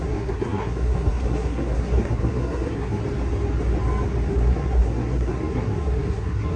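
Amtrak Downeaster passenger car rolling along the rails, heard from inside the coach: a steady, even rumble of wheels and running gear with no distinct beat.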